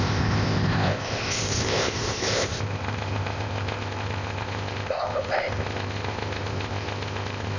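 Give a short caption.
Scania 450 V8 diesel truck engine running close by.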